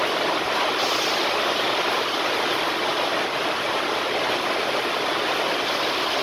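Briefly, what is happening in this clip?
A steady, even rushing noise with no pitch or rhythm, holding level throughout.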